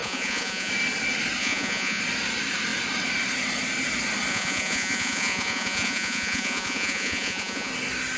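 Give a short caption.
Greenworks 24V cordless axial leaf blower running steadily, a rush of air with a high whine.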